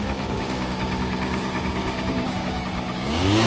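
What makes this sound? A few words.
model aircraft engine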